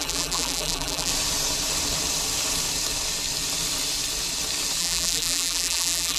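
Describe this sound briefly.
Bacon and hot dogs sizzling on a portable grill: a steady hiss of frying fat.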